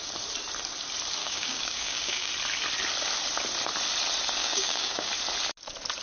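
Pabda fish frying in hot mustard oil in a steel karahi: a steady sizzle with scattered crackling pops of spattering oil. The sound cuts out for an instant near the end, then resumes.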